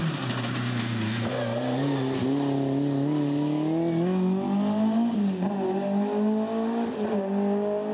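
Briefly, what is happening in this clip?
BMW M3 E30 race car engine revving hard, its pitch climbing through the gears and dropping off under braking, pass after pass through hairpins. The sound breaks abruptly a few times where one pass cuts to the next.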